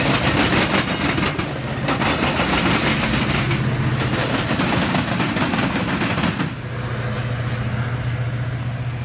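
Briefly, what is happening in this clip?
Metra double-deck commuter train cars rolling past with wheels clattering on the rails.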